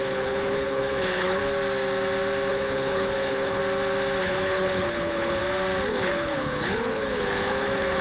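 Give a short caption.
FPV drone's electric motors and propellers whining loudly, heard from the camera on the drone itself. Several close tones rise and fall in pitch together as the throttle changes.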